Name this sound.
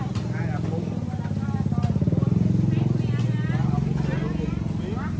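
motorbike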